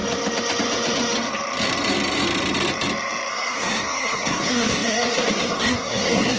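Electric drain-cleaning machine running, its motor and spinning cable working in the drain line to clear a clogged kitchen sink drain, with a steady whine that drops out and returns a few times.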